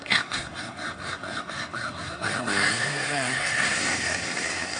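Three-month-old baby vocalizing: a quick run of rhythmic breathy sounds, about four a second, then a longer coo with wavering pitch about three seconds in.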